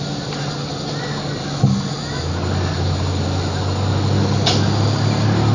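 Outboard motors on inflatable rescue boats running, a steady engine drone. A sharp knock comes about one and a half seconds in, and a lower engine hum then builds and grows louder toward the end.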